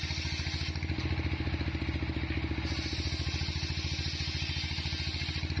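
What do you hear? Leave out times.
Homemade bench circular saw, driven by its engine, running steadily while its blade rips a slab of johar (Siamese cassia) wood into boards.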